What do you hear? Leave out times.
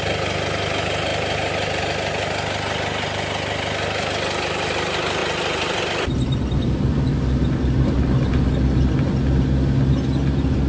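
Motor vehicle engine running.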